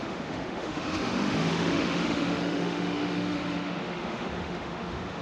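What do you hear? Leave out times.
Cars passing on a street.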